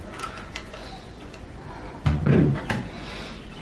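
A heavy stone slab set down on a wooden table a little over two seconds in: one dull thump, then faint handling noise as it is settled in place.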